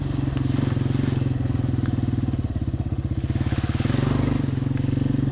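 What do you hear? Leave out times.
Yamaha Raptor 125 ATV's single-cylinder four-stroke engine running under way, its pitch rising and falling as the throttle opens and closes.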